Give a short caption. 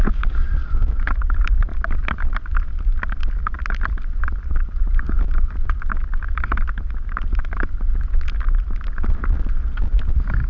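Wind rushing over the microphone of a mountain bike's on-board camera on a fast descent of a wet dirt and gravel trail, with the bike constantly rattling and clattering over the rough ground.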